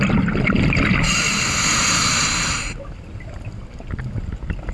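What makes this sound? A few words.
scuba diver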